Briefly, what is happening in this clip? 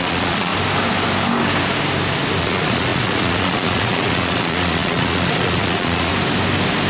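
Milling-plant machinery running: a loud, steady mix of electric-motor hum and grinding and air-rush noise.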